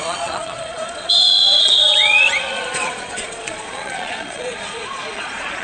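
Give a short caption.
Referee's whistle.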